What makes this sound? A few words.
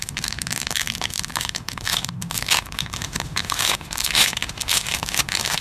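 foil wrapper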